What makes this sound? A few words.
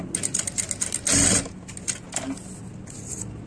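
sewing machine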